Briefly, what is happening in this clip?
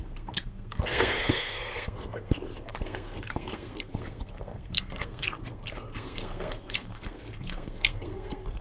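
Close-up wet eating sounds: chewing and mouth clicks on rice and chicken curry, with fingers squelching as they mix oily rice and curry on a steel plate.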